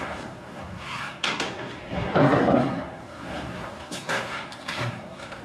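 Handling knocks and bumps of a metal-framed solar panel being carried and set down. There are several separate thuds, the loudest a little over one and a half seconds in.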